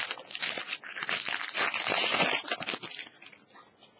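Foil Pokémon booster-pack wrapper crinkling and tearing as it is handled, dense crackling for about three seconds, then fading to a few faint clicks.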